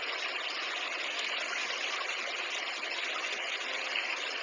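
Steady rush of a flowing river, with nothing in the low end.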